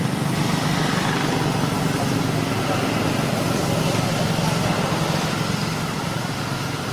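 Steady low background hum with a faint even hiss above it, without distinct calls or knocks.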